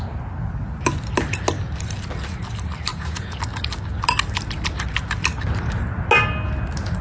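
Metal fork stirring oil and herbs in a glass bowl, clicking irregularly against the glass. About six seconds in comes one loud ringing clink of metal on glass.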